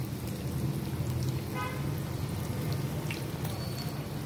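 Spinach and cabbage pakodi deep-frying in hot oil in a kadai: a steady sizzle of bubbling oil.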